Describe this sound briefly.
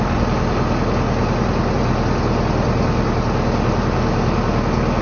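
Sonalika Tiger four-wheel-drive tractor's diesel engine idling steadily.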